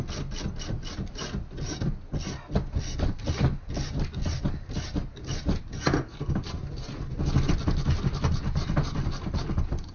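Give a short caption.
Hand socket ratchet clicking quickly and evenly as it cranks down the threaded rods of a coil spring compressor, squeezing a Miata rear coil spring on its strut.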